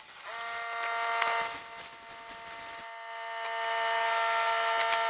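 Compressed-air blow gun blasting air onto a motorcycle drive chain to dry it, a whistling hiss that starts about half a second in, eases and swells again, then cuts off suddenly near the end.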